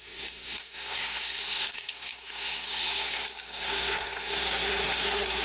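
Hot fat sizzling in a nonstick frying pan as beaten eggs are poured in over browned ham and chopped pizza toppings, with a few small crackles. The sizzle grows louder and steadier about three and a half seconds in as the eggs spread across the pan.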